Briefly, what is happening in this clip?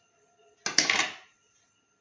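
Cutlery knocking and clinking against a plate.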